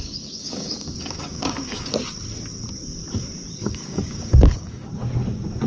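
Insects drone steadily at a high pitch throughout, over scattered small knocks and rustles of movement in a kayak. One loud, dull thump comes about three-quarters of the way in.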